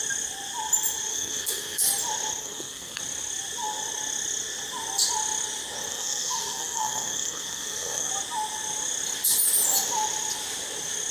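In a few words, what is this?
baby monkey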